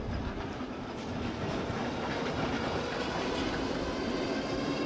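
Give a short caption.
Yellow Budapest Ganz UV tram set passing close by, its wheels clicking sharply over the rail joints.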